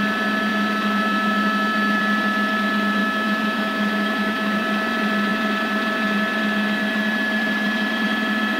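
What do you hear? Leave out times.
Steady mechanical hum: a low drone with several constant higher tones over it, unchanging throughout.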